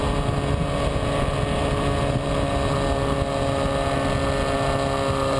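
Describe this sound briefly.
Skywalker RC plane's electric motor and propeller running steadily in flight with a steady rush of air, heard from the plane's onboard camera.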